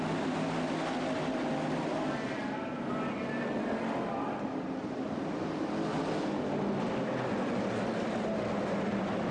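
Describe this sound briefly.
A pack of hobby stock race cars' V8 engines running hard around a dirt oval, several engines at once in a loud, steady drone.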